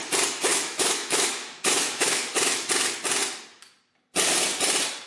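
Half-inch pneumatic impact wrench hammering on a rust-seized lower rear shock bolt, about five blows a second, in three bursts with short pauses between. The bolt does not break loose; it will need heat from a torch.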